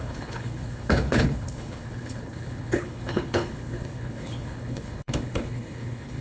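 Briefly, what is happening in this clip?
Wooden spoon knocking against a cooking pot while stirring green beans in tomato sauce: a few sharp knocks.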